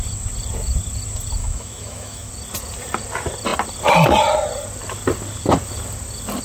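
Boots crunching and scuffing on stony dirt, a few scattered steps and knocks, with the loudest scuffle about three and a half seconds in. Insects chirp steadily and faintly in the background.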